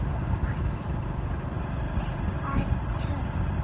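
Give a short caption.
A vehicle driving along a road, its engine and road noise running steadily.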